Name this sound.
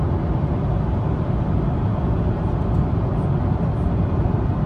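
airliner cabin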